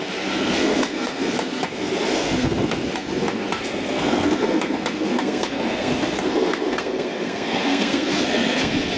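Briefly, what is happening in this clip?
Steam locomotive 60163 Tornado, an LNER Peppercorn A1 Pacific, running past with its train.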